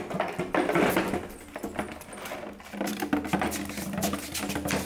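Empty plastic bottle clattering and crackling against a stone floor as a Labrador puppy bites and shoves it: a rapid, uneven run of small clicks and scrapes, loudest about half a second in.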